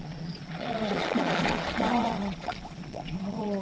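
Lake water splashing as a swimmer moves through it, swelling about a second in and dying away a second later, with a few wordless vocal sounds around it.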